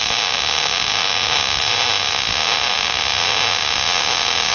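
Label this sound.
welder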